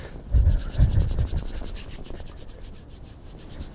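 Close rubbing and scraping in quick, even strokes, with two dull thumps about half a second and a second in.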